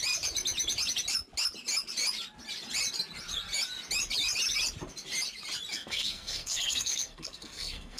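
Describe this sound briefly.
A flock of lovebirds chattering in an aviary, a dense, continuous mass of high-pitched chirps and squawks.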